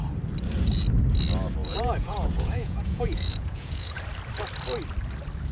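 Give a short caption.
Fly reel's click-and-pawl drag ratcheting in repeated short bursts while a hooked char is played on the bent fly rod, over a low rumble of wind on the microphone.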